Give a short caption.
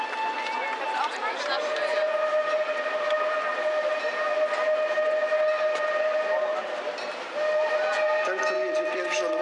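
Several steam locomotive whistles sounding together in long, overlapping blasts.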